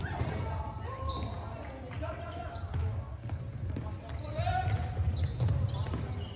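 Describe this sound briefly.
Live sound of a youth floorball game in an echoing sports hall: players' indistinct shouts and calls over a steady run of low thuds and rumble from feet and play on the court floor.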